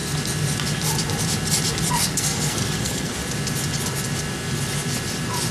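Pencil scratching on paper in short, faint strokes as labels and lines are written, over a faint steady hum.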